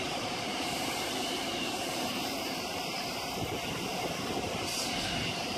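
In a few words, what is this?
freight train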